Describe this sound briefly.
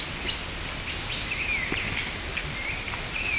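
Steady microphone hiss from a forest nest camera, with scattered small-bird calls: short chirps and several downward-slurred whistles.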